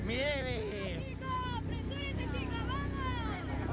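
ATV (quad bike) engine running steadily, a low hum under people's voices.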